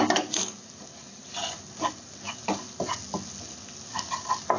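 Masala of ground spices, dry red chillies and ginger sizzling in hot oil in a wok while a wooden spatula stirs and scrapes it around the pan, with short scrapes and taps over a steady sizzle. The spices are being roasted in the oil.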